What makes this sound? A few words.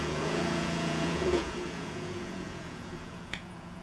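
car engine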